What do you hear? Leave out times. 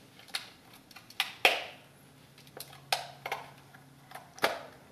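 Irregular, quiet clicks and taps of a small plastic device case being handled while its Phillips screws are unscrewed.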